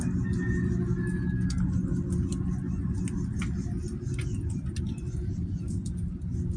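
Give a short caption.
Scattered light ticks of rain dripping onto leaves, over a steady low hum.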